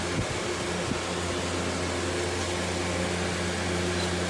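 A steady mechanical hum, like a running fan or small electric motor, with two short knocks, about half a second and a second in.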